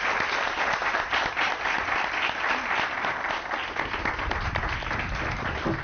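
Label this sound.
applause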